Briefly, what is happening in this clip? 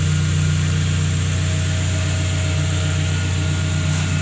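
Turbocharged Toyota 3RZ 2.7-litre four-cylinder petrol engine, its turbo kit just fitted, idling steadily.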